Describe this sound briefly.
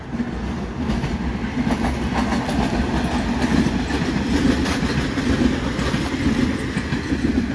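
Stadler FLIRT electric commuter train (VR Sm5) passing on the tracks, its wheels rolling and clattering over the rails.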